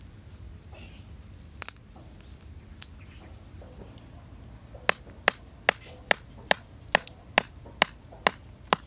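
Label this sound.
mallet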